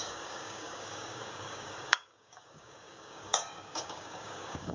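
Hot oil sizzling in a steel kadhai of frying onion pakoras while they are lifted out with a slotted spoon. About two seconds in, the sound cuts off abruptly and then slowly comes back. Near the end the metal spoon clinks against the steel wok a few times.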